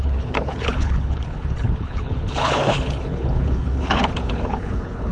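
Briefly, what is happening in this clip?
A plastic bucket being dipped into water to fill it.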